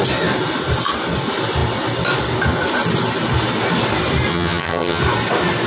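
Gas torch flame hissing steadily, with a few short sharp clicks and taps over it.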